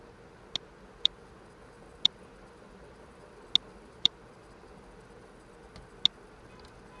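Computer mouse button clicking: six short, sharp single clicks at uneven intervals, over a faint steady hum.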